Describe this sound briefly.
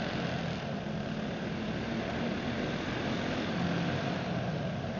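Several flat karts with OHV clone single-cylinder four-stroke engines running laps together on a dirt oval. Their engines make a continuous drone that rises and falls in pitch as the karts accelerate and lift.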